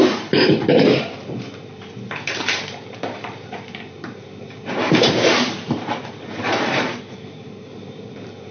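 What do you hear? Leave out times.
Black plastic plant pots and potting compost being handled on a tabletop: a series of separate knocks, taps and scraping rustles with quiet gaps between, as a tomato seedling is moved into a deeper pot and settled with compost.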